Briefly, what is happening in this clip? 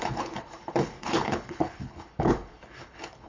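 Plastic shrink wrap being torn and crinkled off a cardboard box by gloved hands, with the box's flaps pulled open.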